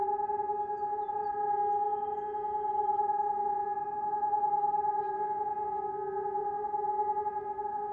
Kimského Zahrada, Praha - Siren test in Prague
Each first Wednesday of the month, at 12h00, they do a siren test in the whole city of Prague.
Recorded here from a parc, on a hill, in Prague 5.
Recorded by a MS Setup CCM41 + CCM8 Schoeps
On a Sound Devices Mixpre6
GPS: 50.077172,14.404637
Recorded during a residency at Agosto Foundation